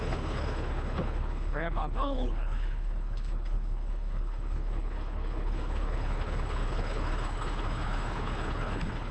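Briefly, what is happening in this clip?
Heavy tow truck's diesel engine running, heard from inside the cab as a loud, steady low drone.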